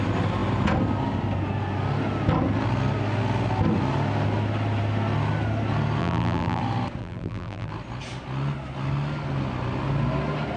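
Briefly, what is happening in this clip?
Mitsubishi ten-wheel dump truck's diesel engine running under load, revving up as the hydraulic hoist raises the loaded bed to tip out soil.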